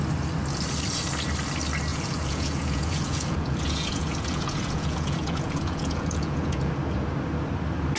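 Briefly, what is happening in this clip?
Mustard seeds and urad dal sizzling and crackling in hot oil in a stainless steel pot, with curry leaves stirred in, in bouts that come and go over a steady low hum.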